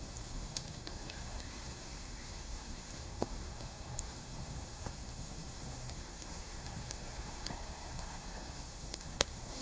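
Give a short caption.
Wood campfire crackling.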